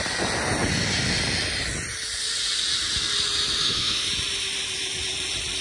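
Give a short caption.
Zipline trolley pulley running along a steel cable: a steady rushing hiss.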